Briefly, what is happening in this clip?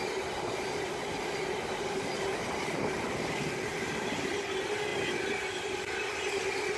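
A long container freight train's wagons rolling past on the main line, a continuous rumble and clatter of steel wheels on rail with a steady tone running through it.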